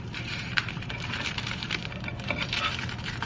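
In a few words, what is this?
plastic wrapper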